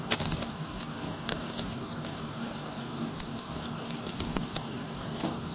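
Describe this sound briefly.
Trading cards and their packaging being handled and sorted by hand: intermittent soft clicks, rustles and crinkles throughout.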